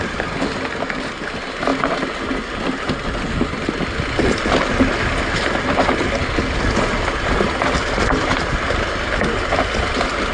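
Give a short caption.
Electric mountain bike (Specialized Turbo Levo) rolling along a dry dirt forest trail: tyres running over soil, leaves and roots.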